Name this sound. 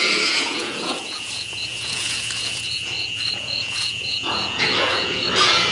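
cricket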